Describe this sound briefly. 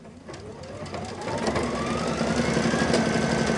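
A few scattered clicks and knocks.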